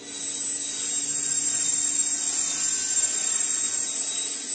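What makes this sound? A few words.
power tool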